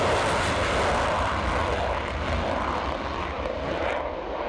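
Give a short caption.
Single-engine F-16 fighter jet taking off and pulling up into a steep climb on afterburner.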